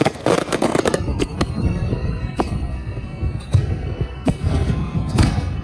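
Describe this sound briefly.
Fireworks and firecrackers going off in a dense, continuous run of sharp cracks and bangs.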